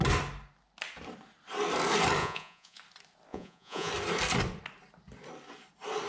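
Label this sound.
draw knife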